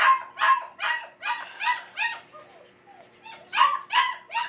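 German Shepherd puppies yipping and barking in short, high-pitched calls, about seven in quick succession, then a pause and three more near the end. They are excited while their food is being dished out.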